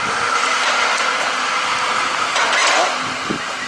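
Steady background noise with a faint mechanical hum, and a few soft scuffs about a second in and again near three seconds.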